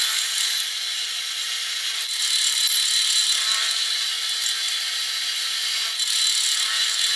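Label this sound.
welding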